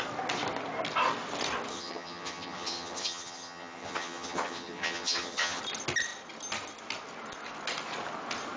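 Lab/Spaniel mix dog playing tug with a plush toy on a hardwood floor: scattered clicks and scuffs of claws and paws on the boards, with a few short high squeaks.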